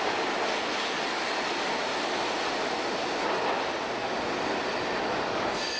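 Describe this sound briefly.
NYC R42 subway cars running through an underground station: steady loud rumble of steel wheels on rail and traction motors.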